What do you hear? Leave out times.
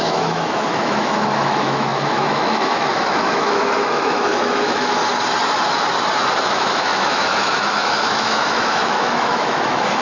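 Steady noise of busy multi-lane highway traffic passing: tyres and engines, with a few faint high whines rising and falling.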